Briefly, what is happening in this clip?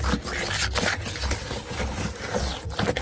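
A flat wooden stick scraping and squelching through thick soap paste in a plastic basin, in irregular stirring strokes, over a steady low rumble.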